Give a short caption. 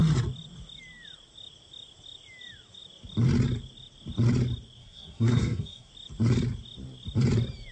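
Male lion roaring.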